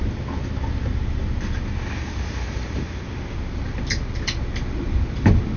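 Steady low rumble of a fishing boat at sea, with a couple of faint clicks and one sharp knock near the end.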